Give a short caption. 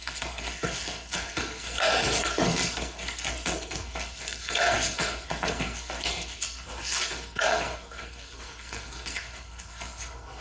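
A dog's paws and claws tapping on foam floor mats as it moves about searching.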